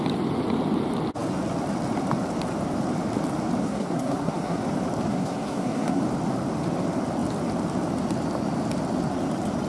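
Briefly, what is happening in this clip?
Steady rushing of falling water, with faint scattered ticks and two brief dropouts.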